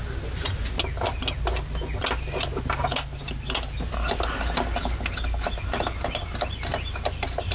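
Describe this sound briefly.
Irregular light clicks and taps of metal on metal as a motor mount and its bolts are handled and worked into place against the engine, over a steady low hum.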